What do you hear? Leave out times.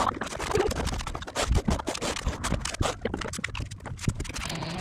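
Trowels scraping and knocking as cement adhesive is spread over foam insulation boards and scooped from a plastic bucket: a run of irregular scrapes and taps.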